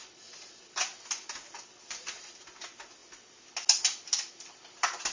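A screwdriver and screws working against a Bosch dishwasher's plastic control panel: irregular light clicks and taps. The sharpest come in quick clusters about four and five seconds in.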